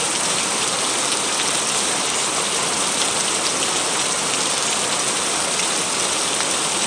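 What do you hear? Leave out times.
Heavy rain falling steadily: a dense, even hiss with faint ticks of individual drops.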